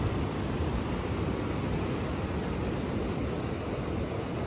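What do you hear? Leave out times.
Steady rush of the fast, swollen Swat River churning through rapids.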